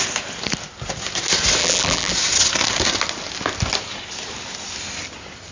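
Corrugated cardboard packaging rustling and crinkling as it is handled, with several sharp knocks among it. It is busiest in the middle and dies down about five seconds in.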